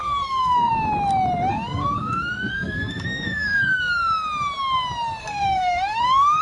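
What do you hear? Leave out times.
Emergency vehicle siren sounding a slow wail.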